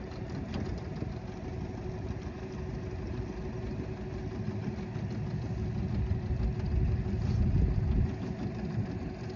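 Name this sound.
outboard motor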